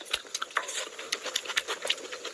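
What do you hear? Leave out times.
Close-miked wet chewing, lip-smacking and sucking as meat in thick curry is bitten and eaten off the bone by hand, a dense run of small clicks and crackles.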